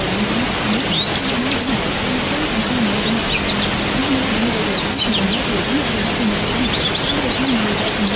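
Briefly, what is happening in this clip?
Birdsong recording: small birds chirping in scattered clusters over a steady hiss of background noise. Beneath it, a faint low voice wavers on without clear words, the masked affirmation track of a subliminal.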